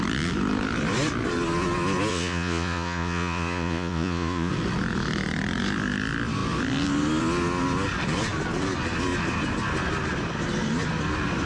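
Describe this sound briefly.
Motocross bike engine running hard and revving up and down over and over, its pitch rising and falling with each turn of the throttle.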